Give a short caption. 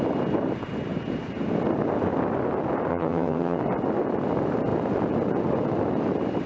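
Claas Medion 310 combine harvester running while cutting standing grain: a loud, steady mechanical noise of engine and threshing machinery.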